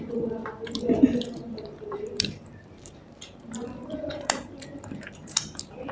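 Chewing and wet mouth sounds of people eating rice and fish curry by hand, with fingers working rice on steel plates. Sharp clicks come at irregular moments, about five of them.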